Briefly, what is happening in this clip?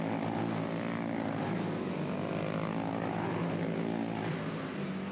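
Several quarter midget race cars lapping a small oval, their small single-cylinder engines buzzing together, the overlapping engine notes rising and falling as the cars accelerate down the straights and ease off into the turns.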